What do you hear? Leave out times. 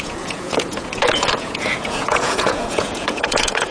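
Vintage 1960s Metamec wind-up mantel clock clicking and ticking as it is handled and turned over.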